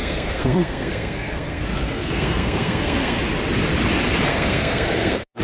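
Sea surf washing steadily on a sandy beach, with wind buffeting the microphone. The sound cuts out briefly near the end.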